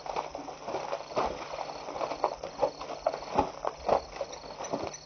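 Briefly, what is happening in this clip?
Elephants moving in the mud of a waterhole bank.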